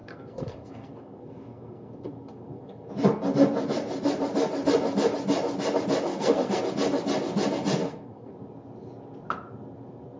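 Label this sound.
hand tool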